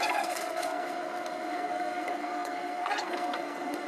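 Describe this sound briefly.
Rustling and scraping as peat moss substrate is poured from a plastic bag into a wooden enclosure and spread by hand, with a few sharp clicks.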